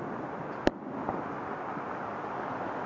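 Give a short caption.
Fireworks shells bursting overhead.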